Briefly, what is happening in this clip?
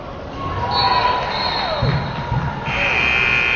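Basketball game on a hardwood court: the ball bounces and sneakers squeak.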